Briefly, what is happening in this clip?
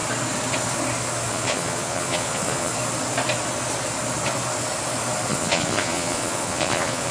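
Steady running noise of a pilot boat's engines heard inside the wheelhouse: an even low hum under a haze of noise.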